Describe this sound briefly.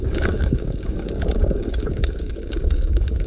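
Water sloshing and gurgling steadily, with a few scattered light knocks.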